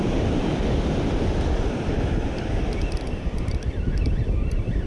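Wind buffeting the microphone over the steady wash of ocean surf breaking on the beach, with a few faint ticks in the second half.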